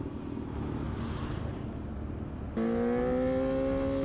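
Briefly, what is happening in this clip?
BMW S1000RR inline-four sport bike riding at a steady cruise, heard from on board with wind noise.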